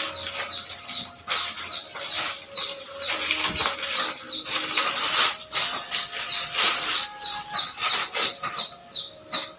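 Plastic bag and paper wrapping rustling and crinkling as a T-shirt is pulled out of its packaging. A small bird chirps quickly and regularly in the background, about two to three chirps a second.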